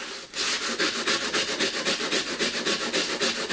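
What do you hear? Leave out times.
Skoy Scrub cloth scrubbed hard in rapid back-and-forth strokes over the burnt-on coffee on a drip coffee maker's warming plate, a dense, rough rubbing sound.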